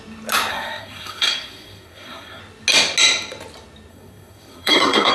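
A small tin of tuna being opened and its contents knocked out onto a plate: a few separate metallic clicks and scrapes, with the loudest ringing clinks of the can against the plate about two and a half and four and a half seconds in.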